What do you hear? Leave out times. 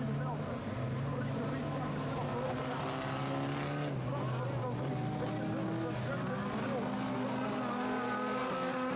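Several small autocross race cars racing together on a dirt track. Their engines rev up and down in overlapping, continually shifting pitches as the pack accelerates and brakes through the turns.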